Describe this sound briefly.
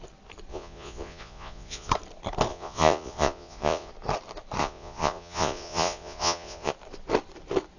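Close-miked crunching and chewing of hard honey wheat braided pretzel twists.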